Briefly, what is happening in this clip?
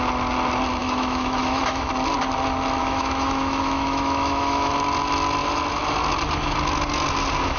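A BMW M3 GTR race car's engine at full throttle, heard from inside the cockpit.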